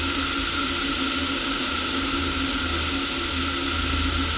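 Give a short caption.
Heavy rain pouring down in a thunderstorm: a steady, unbroken hiss of falling water with a low, fluctuating rumble underneath.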